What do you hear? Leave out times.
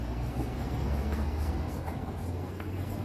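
Street traffic: buses and cars passing with a steady low engine rumble.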